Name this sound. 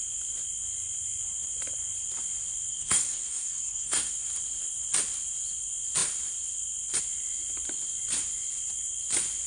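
machete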